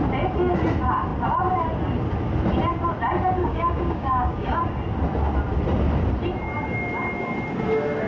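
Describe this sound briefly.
Interior of an Osaka Metro Chuo Line train car while it runs: a steady rumble of motors and wheels on the rails, with people's voices over it.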